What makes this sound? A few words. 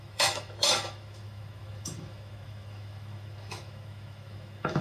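knife and plate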